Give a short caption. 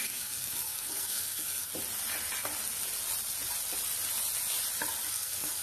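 Sprouted mung beans frying in a little oil in a nonstick pan, sizzling steadily as a wooden spatula stirs them, with a few light scrapes and taps of the spatula against the pan.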